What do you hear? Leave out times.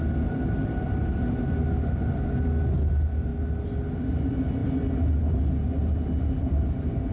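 Locomotive running on its own along the main line at speed: a steady rumble of wheels on rail, with several held humming tones from the locomotive over it.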